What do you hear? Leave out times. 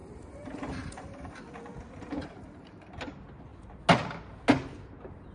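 Jungheinrich ERC 214 electric pallet stacker moving under its own drive.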